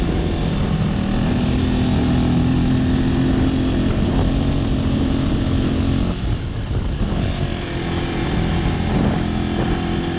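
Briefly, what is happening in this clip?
Vehicle engine accelerating.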